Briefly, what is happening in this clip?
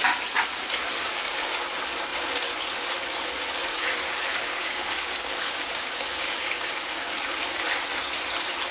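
Sweet-and-sour sauce simmering and sizzling in a frying pan around fried barracuda steaks, a steady hiss.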